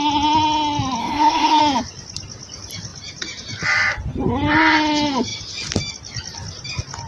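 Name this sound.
goat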